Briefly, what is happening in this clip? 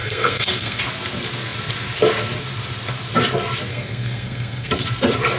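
Pieces of fried tongkol fish being scooped out of hot oil in a nonstick frying pan with a wire mesh strainer and a wooden spatula: the oil sizzles faintly under scattered clicks and scrapes of the utensils against the pan.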